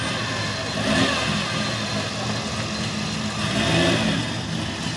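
Engine of an S130 Nissan Fairlady Z idling as it rolls in slowly, blipped up briefly about a second in and again near four seconds.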